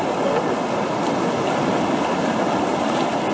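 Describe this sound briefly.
Whitewater rushing steadily over a river ledge and through the standing wave beside the kayak, a continuous loud wash of churning water.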